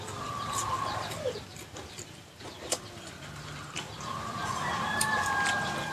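A chicken calls twice in the background with faint, drawn-out calls, the first ending in a falling glide and the second longer, near the end. Faint crunching clicks of someone chewing green mango come in between.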